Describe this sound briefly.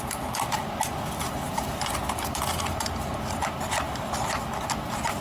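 Irregular light metal clicks and clinks as the bolts and housing of an old starter motor are handled and fitted by hand during a loose reassembly.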